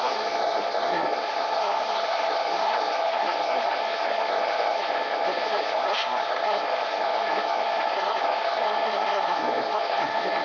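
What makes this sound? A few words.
machinery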